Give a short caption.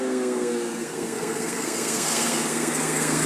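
Road traffic passing close by: engine and tyre noise of vehicles going past at speed.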